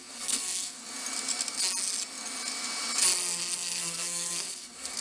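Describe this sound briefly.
A hand-held electric rotary tool with a small cutter grinding a spiral groove into a wooden spindle held in a lathe.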